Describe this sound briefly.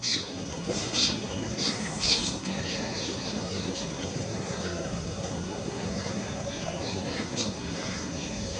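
Many small birds chirping and calling in short, scattered high notes.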